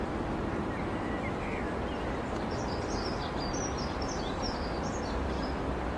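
Small bird singing: a few high chirps about a second in, then a quick twittering phrase from about two and a half seconds in, over steady low outdoor rumble.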